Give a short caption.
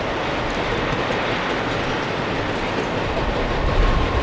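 A gravity slate train's wagons rolling downhill on narrow-gauge track, a steady rumble growing louder as they approach.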